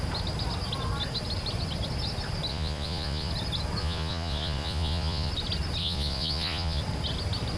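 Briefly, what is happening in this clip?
Newly hatched chicks peeping.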